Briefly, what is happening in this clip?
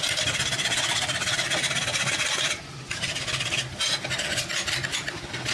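Steel scraping on steel as a curved knife blade is sharpened by hand.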